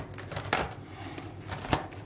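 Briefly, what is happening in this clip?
Cling film being stretched and pressed over a glass baking dish: a string of irregular crinkles and crackles.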